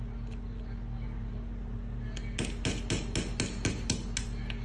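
A small watchmaker's hammer taps a pin punch eight times, about four taps a second, driving a pin out of a metal watch bracelet link.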